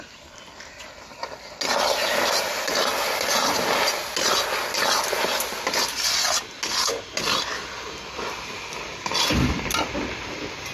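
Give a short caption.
A metal spoon scraping and clinking against a steel kadai and bowl as thick, sticky pickle is spooned out.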